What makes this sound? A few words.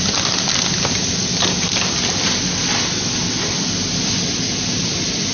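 cheese grater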